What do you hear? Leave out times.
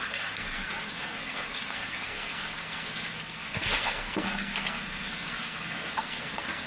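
Wet squelching and rustling of hands rubbing chopped turmeric and spices into raw fish pieces in a metal pot, over a steady hiss, with a few louder handling noises.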